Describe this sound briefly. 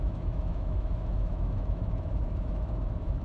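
Steady low road and engine rumble inside a car's cabin at highway speed.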